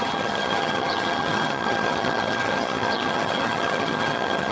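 Steady outdoor city background noise, an even rushing hiss, with a faint high steady whine and a few very short high chirps.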